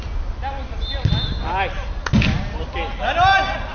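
A football being kicked twice, two sharp thuds about a second apart, the second louder, amid players' shouts.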